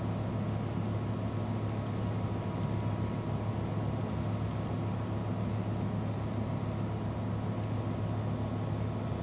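Steady low hum of a running computer and its cooling fans, with a few faint paired clicks of a mouse button.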